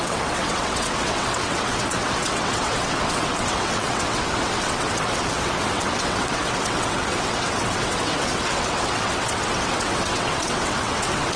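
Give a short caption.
Gentle rain falling steadily: an even hiss with many small, sharp drop ticks scattered through it.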